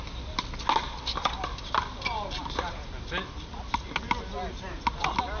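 Sharp, irregular smacks of a paddleball being hit by paddles and bouncing off the court and wall, the loudest about half a second in.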